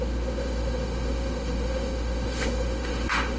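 A tarot card snapped down onto the spread: one sharp click near the end, with a fainter tap about a second before it, over a steady low hum.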